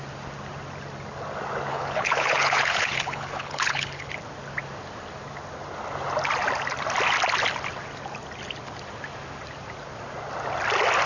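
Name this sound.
lake waves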